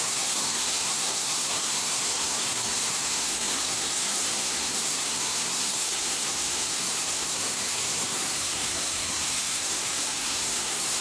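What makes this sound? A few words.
rain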